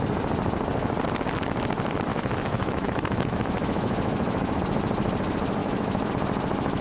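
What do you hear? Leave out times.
Helicopter in flight heard from inside the cabin: loud, steady engine and rotor noise with a few steady engine tones.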